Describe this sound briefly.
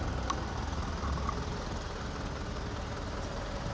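Motor scooter engine running while riding along a street among other traffic.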